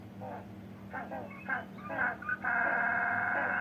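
Banded penguins calling: a few short, harsh notes, then from about two and a half seconds in one long braying call held at a steady pitch.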